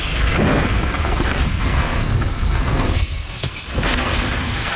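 Wind buffeting a mountain biker's action-camera microphone as the bike rolls fast down a dry dirt trail, a continuous low rumble with tyre noise and the odd sharp click from the bike. The rumble eases for a moment about three seconds in.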